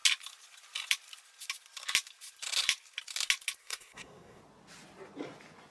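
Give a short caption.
Old upholstery fabric being pulled and torn off a wooden seat board by hand, with a rapid run of sharp clicks and scratchy tearing.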